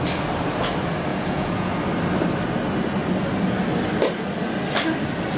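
Steady running noise of a tram heard from inside the passenger car as it moves along the rails, with four sharp clicks.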